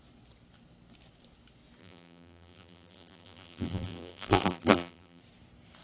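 Hands working close to the microphone as tape and cotton eye pads are peeled off a doll's head lying on bubble wrap: faint rustling, then a cluster of loud rustles and knocks about three and a half seconds in.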